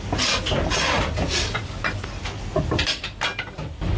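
A run of irregular short scraping and clattering noises, several in a row, as of containers or utensils being handled.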